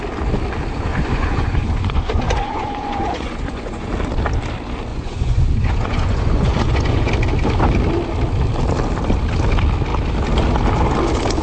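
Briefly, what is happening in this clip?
Wind buffeting the microphone over the crunch of mountain bike tyres on a gravel trail, with frequent knocks and rattles from the bike over rough ground.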